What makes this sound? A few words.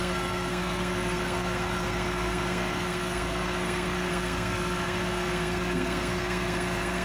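machinery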